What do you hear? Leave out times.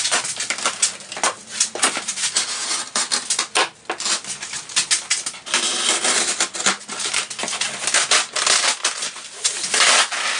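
Large cardboard shipping carton being opened and handled by hand: cardboard flaps and lid scraping and rustling, with plastic strapping and foam packing moved about, in a steady run of short knocks, crackles and rustles.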